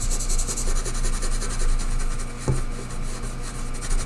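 Prismacolor colored pencil shading on drawing paper: a quiet, continuous scratching of the waxy lead against the paper, with one light tick about two-thirds of the way through.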